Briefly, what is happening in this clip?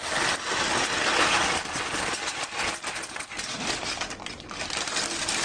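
Aluminium foil crinkling and rustling with a dense crackle as it is gathered and folded to slide cooked fonio grain into a mixing bowl.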